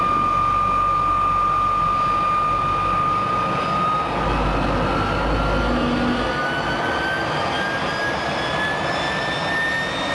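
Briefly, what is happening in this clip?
MiG-15UTI jet trainer's centrifugal-flow turbojet running on the ground with a loud, steady whine over a rushing exhaust noise.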